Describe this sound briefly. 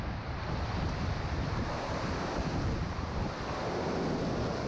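Strong wind buffeting the microphone over surf breaking on the shore.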